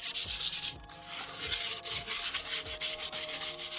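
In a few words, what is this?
hand rubbing wood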